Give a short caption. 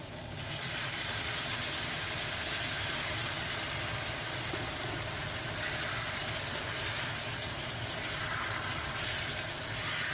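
Chunks of meat sizzling in a stainless steel pan as they are stirred with a spatula.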